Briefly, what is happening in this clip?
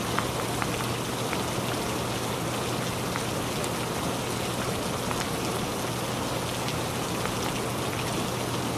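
Steady rain falling.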